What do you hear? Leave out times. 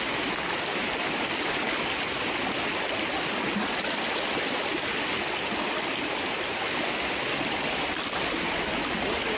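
Shallow, rocky river running steadily over stones, a constant rush of water.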